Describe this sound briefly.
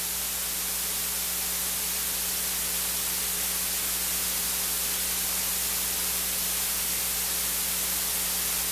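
Steady static hiss with a low electrical hum beneath it, unchanging throughout.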